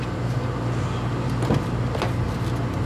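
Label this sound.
car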